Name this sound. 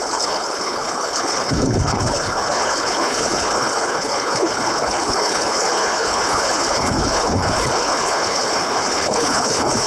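river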